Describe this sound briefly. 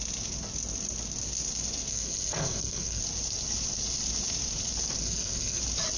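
Butter sizzling as it melts and foams in a hot nonstick frying pan.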